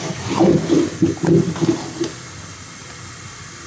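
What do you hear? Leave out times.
Thick haleem being stirred with a steel ladle in a steel pot.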